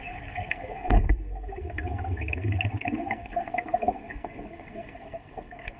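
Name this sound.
water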